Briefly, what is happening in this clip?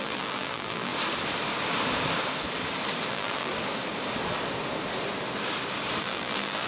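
Strong bora wind gusting through a palm tree's fronds.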